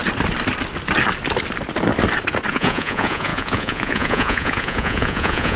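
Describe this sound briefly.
Mountain bike riding fast downhill over a wet, loose, rocky track: tyres crunching and skittering over stones, with the bike clattering and rattling over the rocks in a dense run of small knocks.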